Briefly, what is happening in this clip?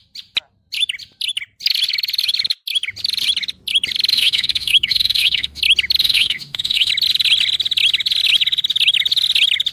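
Prenjak (prinia and tailorbird) calls played as a bird-trapping lure.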